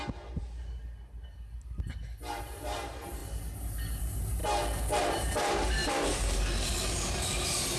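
Norfolk Southern 1073, a GE ES44AC diesel in Penn Central colours, playing its horn in several separate blasts as it closes in and passes, the loudest about four to six seconds in, over a deep engine rumble. After that comes the steady rolling noise of its freight cars on the rails.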